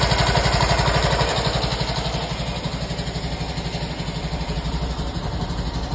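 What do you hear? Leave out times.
1959 BMW Isetta 300's single-cylinder four-stroke engine idling just after a cold start, a steady, even chugging run.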